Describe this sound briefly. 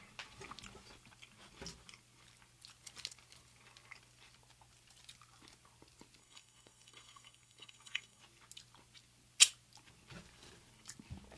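Close-miked eating: chewing and crisp crunching with sharp mouth clicks, the food spooned from a ceramic bowl, with a utensil clinking in the bowl now and then. A faint steady low hum runs underneath.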